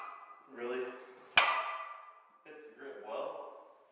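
A plate-loaded homemade axle bar, a barbell sleeved in galvanized pipe, set down about one and a half seconds in: a single sharp clank of metal with a ringing tail.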